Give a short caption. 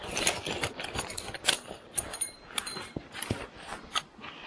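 Folding camp chair being assembled: a run of metal clicks, clinks and rattles as its frame parts are fitted together.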